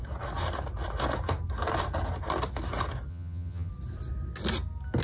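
Crinkling and rustling of plastic packaging as a plastic board-game miniature is handled and taken out, followed by two sharp clicks near the end.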